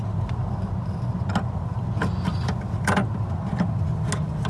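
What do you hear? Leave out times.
Scattered light metal clicks and clinks of a socket extension and the fuel-line bolt being worked into the fuel filter.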